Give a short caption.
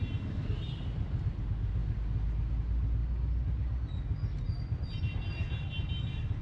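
Steady low rumble of street traffic, with short vehicle horn toots sounding several times.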